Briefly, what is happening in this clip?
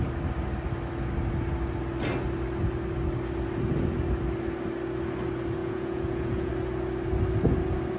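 Marine Travelift boat hoist running with a sailboat in its slings.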